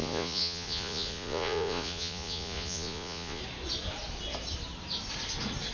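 Small birds chirping sparsely in the background over a low steady hum, with one short, low pitched call a little over a second in.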